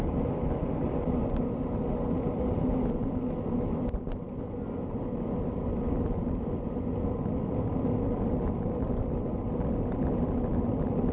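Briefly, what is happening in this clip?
Road bike riding at speed on tarmac: a steady rush of wind and tyre noise on the handlebar camera's microphone.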